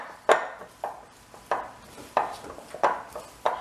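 Sticky cheese-and-almond-flour dough being kneaded by hand in a glass bowl: about seven even, sharp slaps and knocks, one every half to two-thirds of a second.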